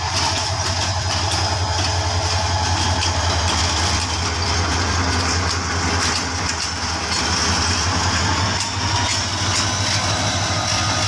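Diesel locomotive engine running as the locomotive passes slowly at close range: a steady, loud low drone, with scattered sharp clicks and knocks over it.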